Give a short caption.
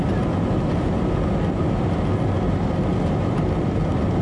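Cabin noise inside an Airbus A321-200 taxiing, its IAE V2500 turbofans at low taxi power: a loud, steady rumble with a low hum and a faint high steady tone.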